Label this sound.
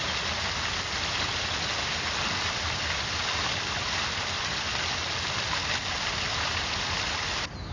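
water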